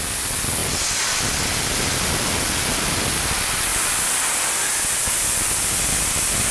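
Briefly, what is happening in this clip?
NSW C38-class steam locomotive 3801 blowing off a loud, steady hiss of steam from its cylinder drain cocks as it gets under way.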